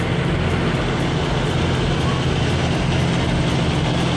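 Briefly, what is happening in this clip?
Farm tractor engine running steadily, pulling a hay-ride wagon.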